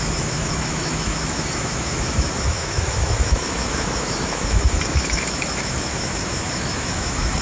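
Steady, high-pitched chorus of insects in the forest, with a fast pulsing beat. A few low thumps come through around the middle.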